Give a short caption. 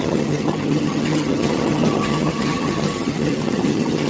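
Indian Railways passenger coaches passing at high speed: a steady rumble and clatter of wheels over the rails.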